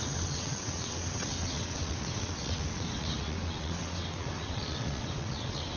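Small birds chirping again and again, short high notes at uneven intervals, over a steady outdoor background hum.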